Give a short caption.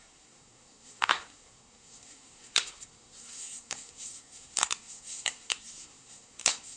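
Human finger and toe joints cracking.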